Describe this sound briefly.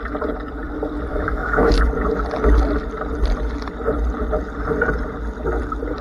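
Wind and rushing water on a Blaze sailing dinghy under way in strong gusts.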